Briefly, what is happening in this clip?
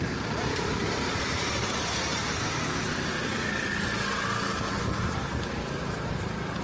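Road traffic going past close by: cars and a motor scooter driving along the street, a steady mix of engine and tyre noise.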